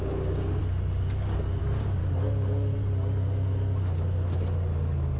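Engine of a Honda side-by-side UTV running steadily under way, heard from the driver's seat as a loud, even low hum.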